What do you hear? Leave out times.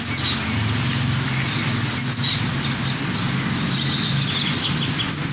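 Birds calling outdoors.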